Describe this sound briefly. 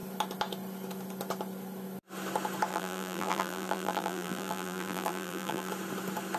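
Wooden spatula scraping and clicking against a pan as chopped tomatoes are stirred and mashed into a thick fried-onion masala, over a steady low hum.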